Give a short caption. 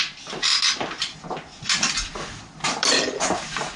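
Metal hand tools and a spoked bicycle wheel clinking and rattling.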